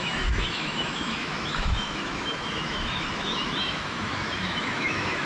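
Birds singing and chirping in the surrounding woodland over a steady outdoor background hiss. Two brief low thumps about half a second and two seconds in.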